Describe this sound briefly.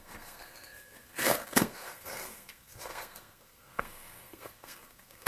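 Scissors cutting open a small cardboard box, with snips, scraping and tearing of cardboard. Scattered sharp clicks come through.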